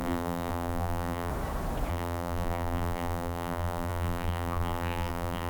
Tineretului Park, București, Romania - Winter Early Evening Ambience in Tineretului Park
A stroll through Tineretului Park in the early evening of January 21st, 2019: nature sounds combined with traffic hum in the background, police & ambulance sirens, close footsteps and voices of passerby. Using a SuperLux S502 ORTF Stereo Mic plugged into Zoom F8.